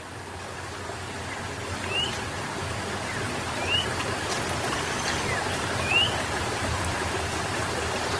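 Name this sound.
river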